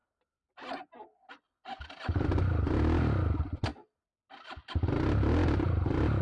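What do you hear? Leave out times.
Dirt bike engine being cranked over to start: a few short bursts.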